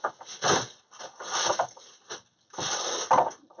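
Craft materials being handled and set down, in a few short rustling bursts, with a sharp tap or click a little over three seconds in.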